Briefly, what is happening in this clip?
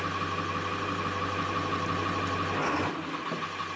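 1995 Ford F-250's 7.3-litre Powerstroke V8 turbo-diesel idling steadily right after a cold start, unplugged at about 4 °C; the freshly replaced glow plugs have cured its cold no-start.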